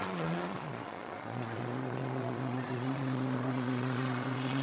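Off-road 4x4's engine under load, climbing a steep dirt hill. Its note drops just under half a second in, then holds steady at a lower pitch.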